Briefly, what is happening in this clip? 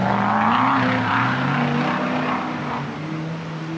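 Land Rover-based comp safari race 4x4 engine revving hard and changing gear on a dirt course, its pitch climbing and dropping again and again.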